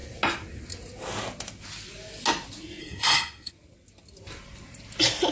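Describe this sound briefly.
A metal spoon clinking and knocking against a baking dish of seasoned flour.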